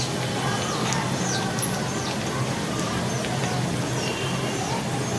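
Cumin, garlic and dried red chillies sizzling steadily in hot oil in a kadai, with birds giving short falling chirps again and again in the background.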